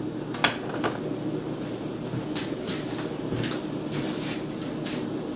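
Two sharp knocks about half a second in, less than half a second apart, as a wooden spatula is tapped on the rim of a metal skillet, followed by soft, irregular pops and ticks from a pan of thick tomato sauce, all over a low steady hum.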